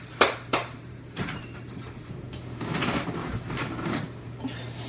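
Handling noise: three sharp knocks in the first second, then about two seconds of rustling, over a faint steady low hum.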